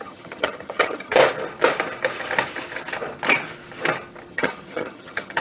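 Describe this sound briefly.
Wooden spoon stirring pumpkin pancake batter in a plastic mixing bowl.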